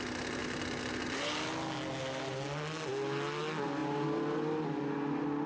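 Pro Street drag motorcycles holding revs on the start line, then launching about one and a half seconds in and accelerating hard. The engine pitch climbs and drops back at each upshift, about three shifts in a row.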